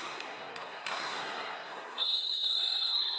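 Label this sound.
whistle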